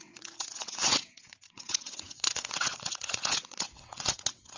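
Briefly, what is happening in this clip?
Plastic wrapper of a 2021-22 Panini Prizm Basketball card pack being torn open and crinkled by hand. It makes a run of irregular crackling tears and crinkles.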